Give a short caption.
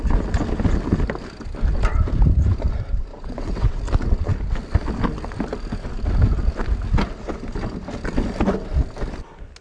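Mountain bike riding over a rocky trail: tyres rattling and crunching over loose stones, with many quick clicks and knocks from the bike and a heavy rumble.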